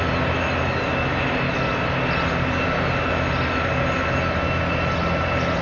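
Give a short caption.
Steady low drone of the SS Badger, a coal-fired steam carferry under way in the harbour.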